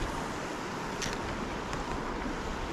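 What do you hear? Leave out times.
River water rushing, a steady even wash.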